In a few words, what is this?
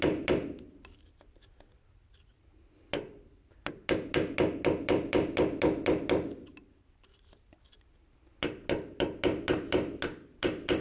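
hand sawing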